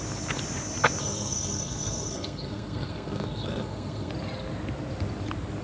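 A cicada buzzing on one steady high note, cutting off after about two seconds, followed by a run of short high chirps. A few faint footsteps on the paved path.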